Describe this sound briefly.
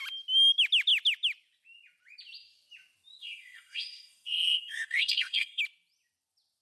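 Male mangrove whistler singing.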